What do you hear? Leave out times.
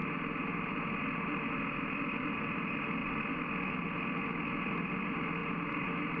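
BMW GS motorcycle's boxer-twin engine running steadily at cruising speed, mixed with wind and road noise.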